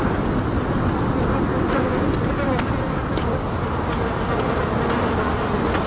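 A steady, faintly wavering buzz over a low rumbling ambience, with a few faint ticks.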